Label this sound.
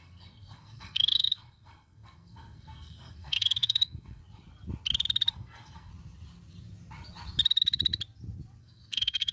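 bulbul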